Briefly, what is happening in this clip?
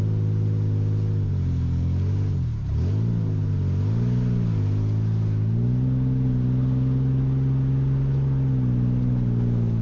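Toyota Tacoma pickup's engine, heard inside the cab, repeatedly revving up and dropping back as the truck is driven sliding on snow, with steadier stretches between the revs.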